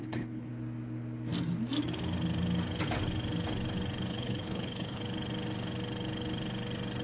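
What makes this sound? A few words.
hum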